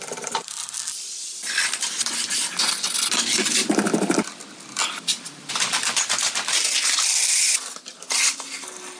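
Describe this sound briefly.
Scraping and rubbing from hand work on concrete, in a string of short clips that start and stop abruptly.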